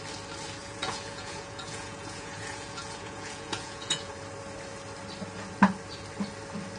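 Wooden spatula stirring squid chili sambal in a stainless steel saucepan, with a faint sizzle and scattered light scrapes and clicks over a steady faint hum. About five and a half seconds in, a louder knock as the spatula is laid down in the pan.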